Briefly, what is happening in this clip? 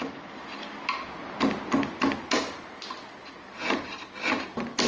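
A hand blade scraping and cutting at a carved wooden picture frame: irregular scrapes and sharp knocks of the tool on the wood, coming in clusters with quieter stretches between.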